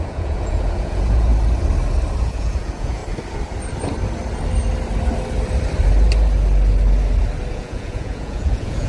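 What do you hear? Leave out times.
Road traffic.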